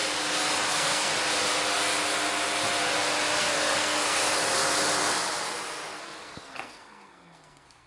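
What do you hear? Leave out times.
Shark DuoClean upright vacuum cleaner running on a hard tiled floor, picking up spilled dry debris, a loud steady motor noise with a humming whine.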